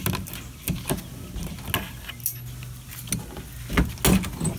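Metal clinks and rattles of carabiner clips and a wire-mesh pen door being handled: a string of sharp clicks and knocks, the loudest about four seconds in and again at the end.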